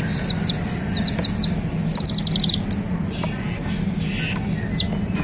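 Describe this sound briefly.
Chicken chicks peeping continuously: rapid high-pitched peeps in quick series, one after another throughout, over a steady low hum.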